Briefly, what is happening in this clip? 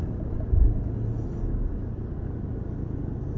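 Steady low road and engine rumble of a slow-moving vehicle in street traffic.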